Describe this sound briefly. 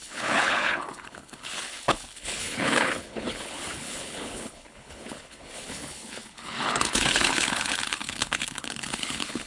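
Foam-soaked bath sponges squeezed by gloved hands in soapy water.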